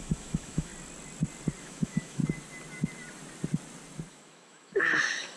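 Small waves slapping against the hull of an anchored boat: irregular low thumps, about two a second, that die away after about four seconds. A brief rustling noise follows about five seconds in.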